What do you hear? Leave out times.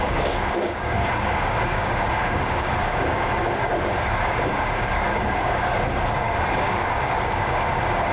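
Passenger train running at speed: steady running noise of wheels on the track.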